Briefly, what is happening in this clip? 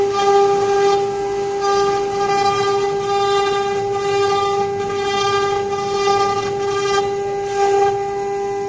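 CNC router spindle running with a steady high whine while its V-bit carves into a wooden door panel. A rougher cutting hiss rises and falls as the bit moves through the wood.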